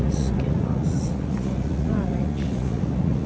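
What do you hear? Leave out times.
Supermarket background sound: a steady low hum from the refrigerated meat display cases.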